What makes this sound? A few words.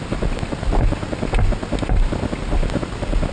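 footsteps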